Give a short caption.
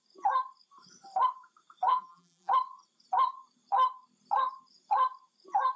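White-breasted waterhen calling.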